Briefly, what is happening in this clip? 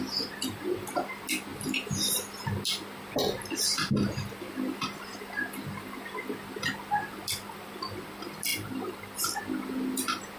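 Eating sounds from hand-eaten rice, curry and fritters: irregular small wet mouth clicks and smacks of chewing.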